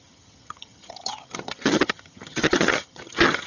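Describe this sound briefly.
Crunchy square potato and sweet potato chips being chewed close to the microphone: a few faint mouth clicks.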